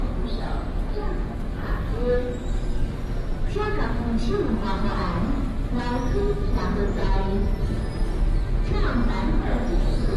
Zhunan Station, 苗栗縣竹南鎮 - Walking at the station
Walking at the station, To the station exit, Traffic Sound
Miaoli County, Taiwan, 18 January 2017